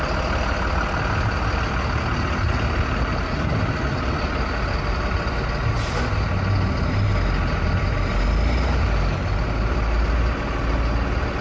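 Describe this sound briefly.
2006 Freightliner flatbed truck's diesel engine idling steadily, with a few brief sharp sounds over the top.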